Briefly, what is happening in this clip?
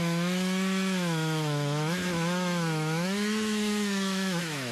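Two-stroke top-handle chainsaw cutting through beech stems.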